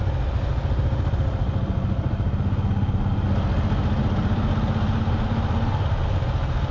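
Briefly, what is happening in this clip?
Steady running of a motorbike on the move, with engine hum and road and wind noise.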